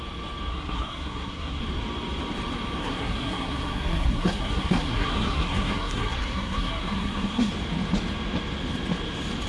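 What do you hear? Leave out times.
National Express class 442 Bombardier Talent 2 electric multiple unit passing close by: a steady rumble of wheels on the track, with scattered sharp clicks as the wheels run over rail joints and points, and a faint steady high whine above it.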